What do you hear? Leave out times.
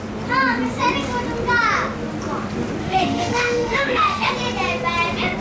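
Many young children's voices talking at once, high-pitched and overlapping.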